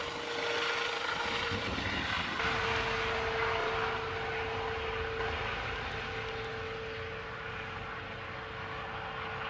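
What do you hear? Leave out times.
Eurocopter EC135 rescue helicopter lifting off, climbing and flying away, with its rotors and turbines running.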